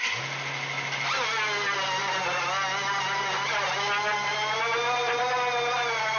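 Pneumatic dual-action (DA) sander running on body filler, roughing it in with 80-grit paper: a steady whine with a hiss, its pitch dipping briefly a few times as it is pressed onto the panel, over a steady low hum.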